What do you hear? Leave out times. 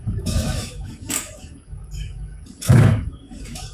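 Clicks and knocks of computer hardware and cables being handled on a workbench.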